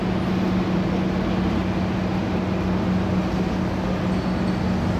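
Steady mechanical drone: a constant low hum over an even rushing noise.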